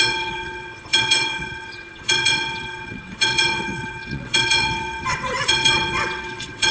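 Level crossing's classic warning bell striking about once a second, each stroke ringing out and dying away before the next, as the crossing signals warn of an approaching train.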